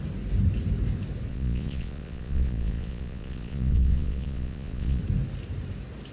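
Thunder rumbling low and long, swelling several times with the loudest roll a little past the middle, over the steady hiss of heavy rain.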